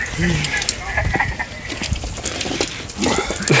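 Mostly a quiet stretch of faint background sound, then a person bursts out laughing near the end.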